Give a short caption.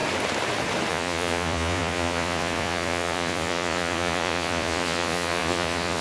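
Heavy rain pouring steadily.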